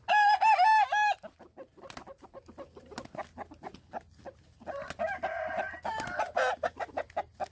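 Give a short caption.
Chickens.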